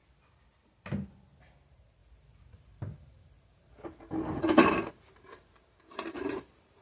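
Wooden boards being handled and fitted together: two single knocks, then a longer scraping clatter about four seconds in, the loudest part, and a shorter one near the end.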